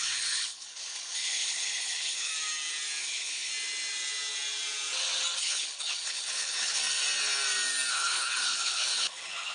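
Angle grinder with a cut-off wheel cutting into the metal at the back of a Jeep grille: a steady grinding hiss over a motor whine that rises and falls in pitch as the wheel bites. The sound changes abruptly about a second in, midway and near the end.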